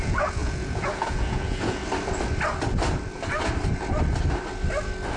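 Sheep bleating in short calls, mixed with metallic clanks and rattles from the steel sheep-handling crate and gates.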